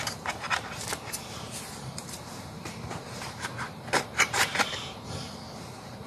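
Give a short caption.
Hands handling cardboard and plastic earbud packaging: light rustling and scattered clicks and taps.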